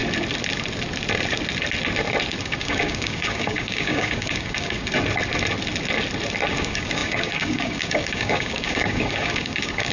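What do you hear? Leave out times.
Underwater ambience picked up by an underwater camera: a faint hiss with many irregular sharp clicks and crackles.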